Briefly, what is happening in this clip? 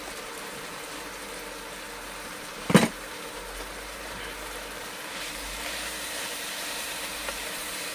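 Fried rice with shrimp sizzling steadily in a frying pan as it is stirred with a wooden spatula.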